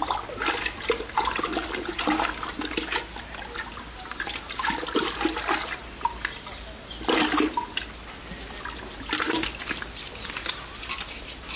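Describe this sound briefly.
A hand and arm groping in a water-filled hole in pond mud, feeling for catfish in the burrow.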